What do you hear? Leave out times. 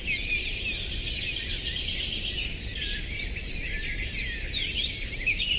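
A chorus of many small songbirds singing at once: overlapping chirps, whistles and rapid trills. Underneath runs a steady low background noise.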